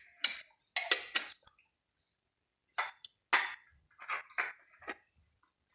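Short metallic clinks and knocks of a metal spoon against a pan of raw chopped onions: a quick cluster about half a second to one and a half seconds in, then single knocks about every half second from about three seconds in.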